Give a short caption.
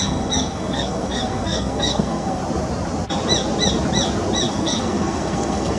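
Female Japanese sparrowhawk calling.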